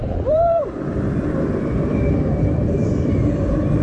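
Two rising-and-falling whoops from a rider in the first second. Then a steady rumble of wind and machinery as the Mondial Turbine thrill ride swings its riders around.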